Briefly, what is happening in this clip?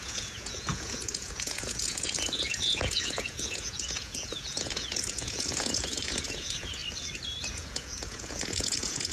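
A squirrel lapping water at the mouth of a hand-held plastic bottle: a long run of quick, soft clicks and ticks, with birds chirping now and then.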